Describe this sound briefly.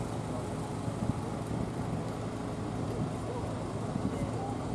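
A vehicle engine running steadily.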